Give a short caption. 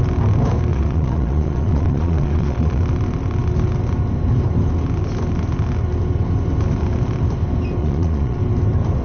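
Passenger train running at speed, heard from inside the carriage: a steady low rumble of wheels on rail with a constant hum through it and a few scattered clacks.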